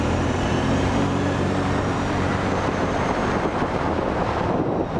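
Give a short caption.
Arctic Cat 650 V-Twin ATV engine running as the ATV is ridden.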